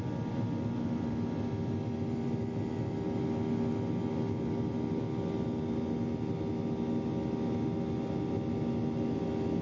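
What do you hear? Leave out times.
Jet airliner's turbofan engine heard from inside the cabin during the climb after takeoff: a steady drone with a low hum under a wash of rushing noise.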